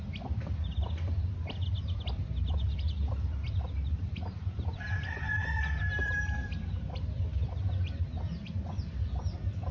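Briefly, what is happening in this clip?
Backyard gamefowl.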